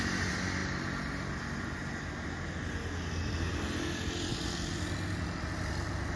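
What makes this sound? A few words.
jet airliner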